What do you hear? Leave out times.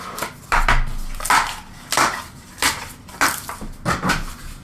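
A trading-card box being opened by hand: plastic wrapping crinkling and tearing, with irregular clicks and taps as the box and wrapped cards are handled.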